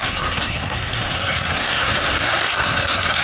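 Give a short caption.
Radio-controlled toy car running, with scattered clicks and taps.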